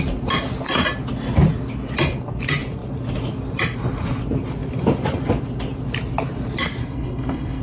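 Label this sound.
cutlery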